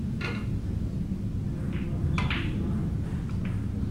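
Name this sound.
snooker balls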